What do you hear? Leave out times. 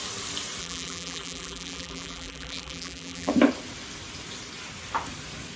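Diced bacon sizzling in a frying pan as cream is poured over it: a steady hiss that slowly fades.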